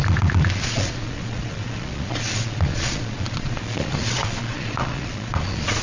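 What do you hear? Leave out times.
Fingertips tapping on an iPhone 8 Plus's glass screen.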